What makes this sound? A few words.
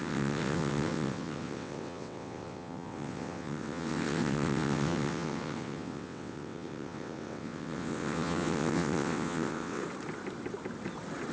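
waves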